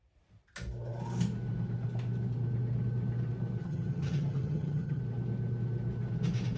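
Bowling ball spinner's electric motor switched on about half a second in, then running with a steady hum while a polish cloth is held against the spinning ball.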